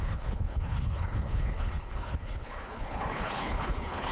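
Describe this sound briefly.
Boeing 767-300ER's turbofan engines running at idle: a steady hum and whine that holds at one pitch.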